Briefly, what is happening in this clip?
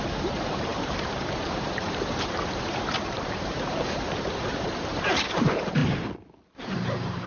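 A steady rushing noise.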